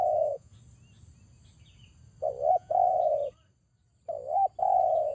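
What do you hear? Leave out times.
Spotted dove cooing.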